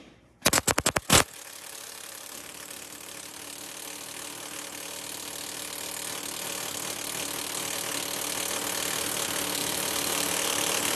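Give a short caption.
Pneumatic impact wrench hammering in a quick burst of about seven blows.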